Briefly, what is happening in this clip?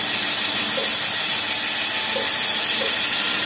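Band saw running steadily while its blade rips a thin slab off the side of a log pushed through on a sled.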